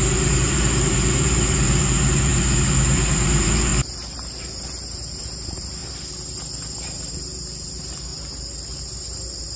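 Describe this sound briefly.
Insects chirring steadily at a high pitch.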